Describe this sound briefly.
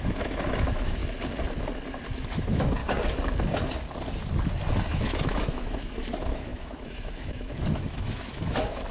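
Mountain bike riding fast over dry leaf-covered dirt singletrack: tyres crunching through leaves and the bike rattling over bumps, picked up by a handlebar-mounted camera, with a steady low rumble underneath.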